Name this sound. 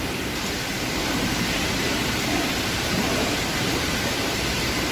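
hiss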